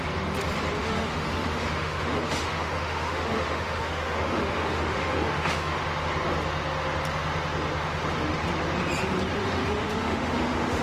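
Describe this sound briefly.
Railway turntable turning with a locomotive on its bridge.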